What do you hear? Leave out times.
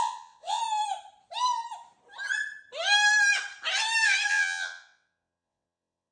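Moluccan cockatoo giving a string of short, laugh-like calls, each rising and falling in pitch.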